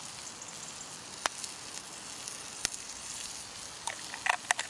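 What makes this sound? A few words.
frying pan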